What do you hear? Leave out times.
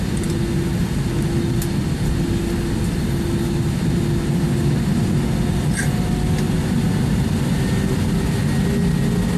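Airbus A320-200 engine and cabin rumble heard from inside the cabin, steady.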